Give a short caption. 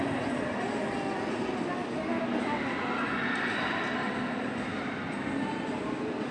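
Steady, even din of a busy indoor ice rink, with a low hum running under it throughout.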